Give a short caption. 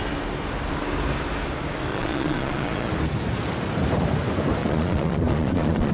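Steady rain.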